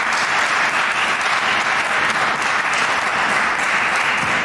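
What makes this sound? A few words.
applause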